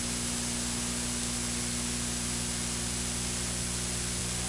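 Steady electrical hum with hiss from an early-1980s analog videotape's audio track, with no programme sound yet.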